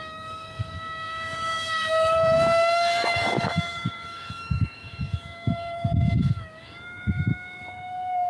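Brushless electric motor (XING E Pro 2207) and three-blade 5x4.5 propeller of an Eclipson Helix RC plane whining steadily in flight high overhead: one tone with overtones. The pitch dips briefly about six and a half seconds in and drops sharply near the end, as the throttle comes back. Short low rumbles come through at times.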